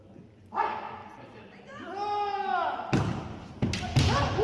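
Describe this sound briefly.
Kendo kiai: fighters' long drawn-out shouts.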